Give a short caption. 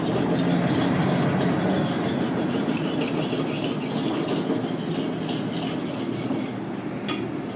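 Steel blade of a hand-forged Japanese kitchen knife being stroked back and forth on a water-soaked whetstone: a continuous wet, gritty scraping as the edge is honed.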